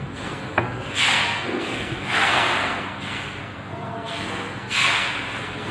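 Plastic packaging crinkling and rustling in several short bursts as it is handled and pulled open, with one sharp click about half a second in.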